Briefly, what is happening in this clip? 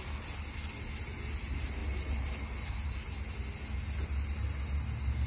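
Steady, high-pitched chirring of insects.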